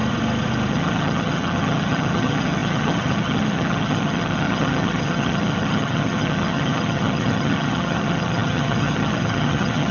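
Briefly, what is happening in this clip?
Bored-and-stroked Suzuki G10 one-litre three-cylinder engine with a high-lift camshaft, idling steadily with the lope of its cam.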